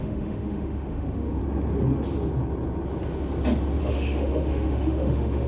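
Cummins ISL9 inline-six diesel in a New Flyer Xcelsior XD40 transit bus idling with a steady low drone, heard from behind at the rear engine. There is a short hiss a little over one and a half seconds in.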